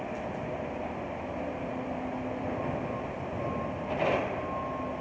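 Skid-steer loader and excavator working a pile of construction and demolition debris: steady diesel machinery noise, with a short burst of clatter about three and a half seconds in.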